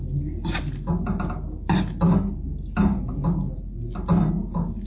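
Metal kitchen tongs clicking and scraping against a stainless steel pan while gripping and lifting wet stir-fried noodles, with soft wet squishing; several sharp clicks come about a second apart.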